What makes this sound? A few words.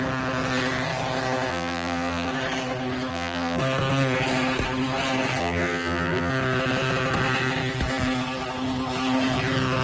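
car engine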